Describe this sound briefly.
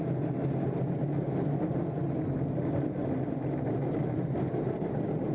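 Roller coaster car running along its steel track, a loud steady rumble of the wheels.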